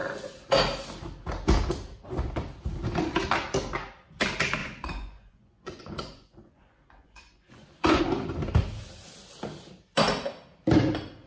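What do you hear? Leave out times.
Dishes and kitchen utensils clattering and knocking on a kitchen counter in short bursts, some hits with a brief ring, with short pauses between.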